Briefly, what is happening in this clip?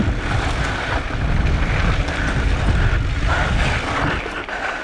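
Wind buffeting the camera's microphone and knobby tyres rolling and crunching over a dusty, rocky dirt trail as a mountain e-bike descends.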